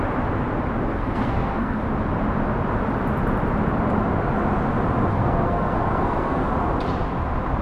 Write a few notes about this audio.
Quick recording underneath the bridge!